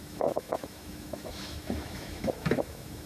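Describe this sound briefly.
Scattered handling noises from gloved hands working sound-deadening material onto a car door's bare inner panel.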